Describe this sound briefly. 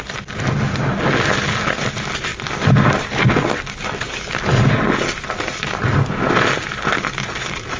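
Hands crushing and crumbling reformed gym chalk in a bed of loose chalk powder: an irregular run of bright, gritty crunches with soft dull thuds as the powder is pressed.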